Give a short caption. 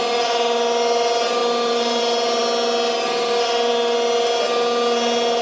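Kent surface grinder running with no work on the chuck: a steady, loud machine whine with several held tones.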